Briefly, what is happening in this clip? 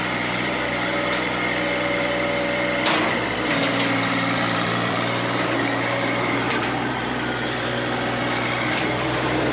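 Compact loader tractor's engine running steadily under work, its pitch shifting a few times as it drives and works the loader.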